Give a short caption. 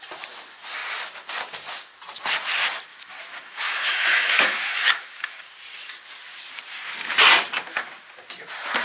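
Unpacking noises: white foam packing blocks and a cardboard box rubbing, scraping and rustling against a plastic-wrapped projector, with a few sharp knocks along the way.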